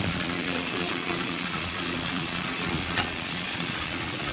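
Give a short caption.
Model steam locomotive pulling coaches on metal track: a steady whir and rattle from the motor and the wheels on the rails.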